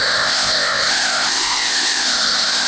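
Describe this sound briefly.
GEPRC CineLog35 FPV drone's motors and propellers whining, heard from the camera on the drone, with the pitch wavering up and down with throttle over steady wind rush.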